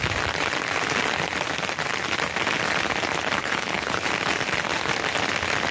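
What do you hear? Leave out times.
Steady rain falling, an even hiss of drops on the ground and surroundings.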